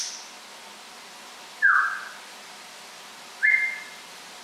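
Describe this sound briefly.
African grey parrot whistling.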